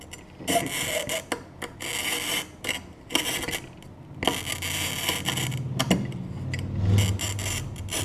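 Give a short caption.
A bottle cutter's glass-cutting wheel, oiled with WD-40, scoring a glass wine bottle as the bottle is turned against it by hand. It makes a gritty, crackling scratch in repeated stretches with short pauses where the hands shift to turn the bottle further.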